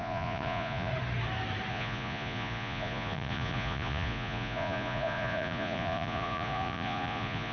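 Heavy rain pouring steadily on paving and foliage, with a few faint short steady tones sounding over it in the second half.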